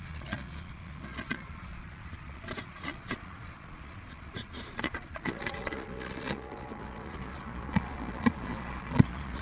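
Light clicks, clinks and scrapes of a plastic trap lid and its thin wire being handled and set, with sharper clicks in the last few seconds, over a steady low hum.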